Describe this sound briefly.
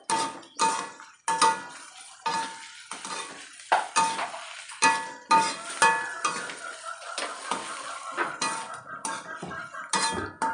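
A slotted spatula knocking and scraping against a metal wok as mushrooms are stir-fried, with many quick irregular strikes and a short ring from the pan after the louder ones.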